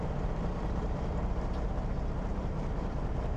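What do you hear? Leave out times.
Boat engine running steadily, a low even hum.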